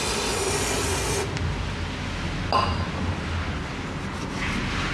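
Aerosol cleaner spray hissing as oil drips are washed off the engine's oil pan, cutting off about one and a half seconds in. A single sharp metallic clink follows about a second later.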